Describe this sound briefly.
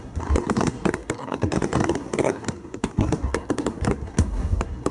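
Fireworks display: rapid volleys of aerial shells bursting, sharp bangs and deep booms one after another.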